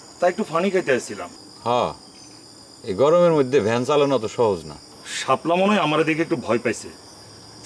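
Crickets chirring in a steady, continuous high-pitched drone, heard under men's speech.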